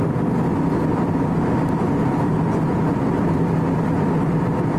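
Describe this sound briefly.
Steady in-flight cabin noise of an Airbus A321-200 airliner, heard from a window seat: engine and airflow noise with a few steady hums.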